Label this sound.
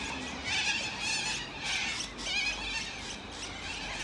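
cockatoo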